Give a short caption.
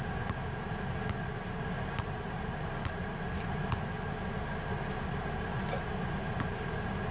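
A basketball being dribbled on an outdoor asphalt court.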